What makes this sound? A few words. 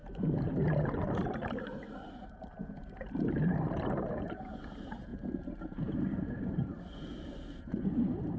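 scuba bubbles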